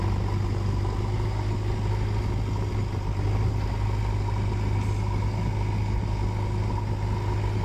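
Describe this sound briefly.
JCB 3DX backhoe loader's diesel engine running at a steady speed with a deep, even drone.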